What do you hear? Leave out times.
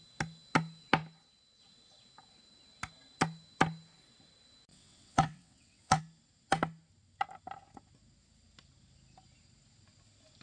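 Machete chopping on thin sticks against a hollow bamboo tube.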